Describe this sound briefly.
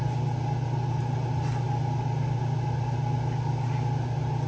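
Steady low machine hum, unchanging throughout.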